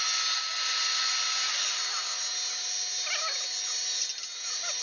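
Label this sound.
valve collets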